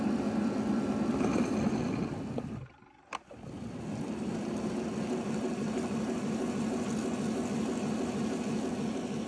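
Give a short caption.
Narwal Freo robot vacuum's base station running with the robot docked, working on its mops.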